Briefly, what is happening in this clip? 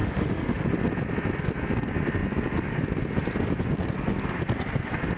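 The twin outboard engines of an RNLI Atlantic 85 inshore lifeboat running at speed, with heavy wind buffeting on the microphone.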